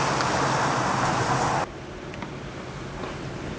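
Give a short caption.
Road noise of a taxi heard from its back seat while moving.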